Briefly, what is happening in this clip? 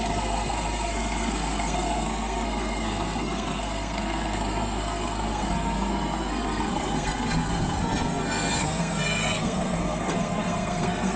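Heavy diesel machinery engine running steadily.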